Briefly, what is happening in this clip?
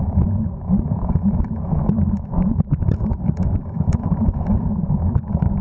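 Mountain bike riding noise through an action camera's microphone: wind buffeting and the bike rattling over a dirt trail.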